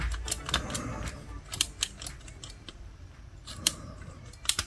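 Irregular small, sharp clicks and taps of hand tools and small parts handled on a cassette Walkman under repair, quieter in the middle, with two clicks close together near the end.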